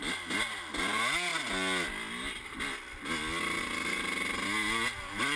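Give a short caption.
Light clicks and knocks of handling.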